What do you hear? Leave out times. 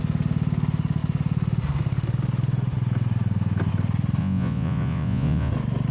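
16 hp Tecumseh OH160 single-cylinder engine of a 1970 Sears Suburban lawn tractor running steadily as the tractor is driven.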